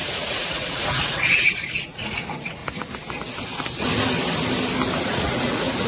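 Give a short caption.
Water running in a shower over a tub, a steady hiss.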